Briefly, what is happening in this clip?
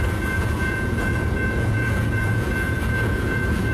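Coal train's freight cars rolling past: a steady low rumble of steel wheels on rail with faint clicks, and a steady high ringing tone above it.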